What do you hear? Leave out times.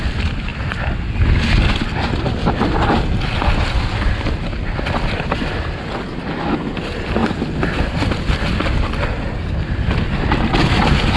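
Mountain bike riding down a leaf-covered dirt trail: steady tyre noise through the leaves, with frequent small knocks and rattles from the bike over rough ground, and wind on the microphone.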